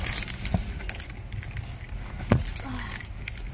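Keys jangling and scattered small clicks and rattles of handling as someone gets into a car, with one dull thump about two and a half seconds in.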